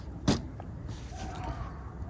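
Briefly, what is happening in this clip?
A dog barking.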